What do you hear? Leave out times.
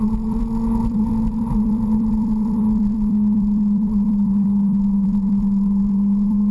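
Suzuki GSX-R sportbike's inline-four engine running at road speed, heard from on board.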